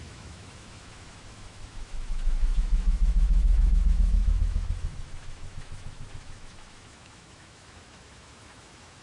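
Steady rain with a long, low roll of thunder that builds about half a second in, is loudest for a couple of seconds, then dies away, leaving only the rain.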